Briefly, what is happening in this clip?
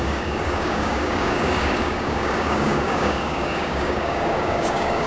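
Cabin running noise of a JR East E233 series electric train in a subway tunnel: a steady rumble of wheels on rail and tunnel roar.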